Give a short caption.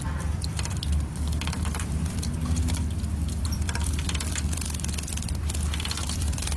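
European goldfinches bathing in a shallow tray of water: irregular bursts of splashing and wing flutter, over a steady low hum.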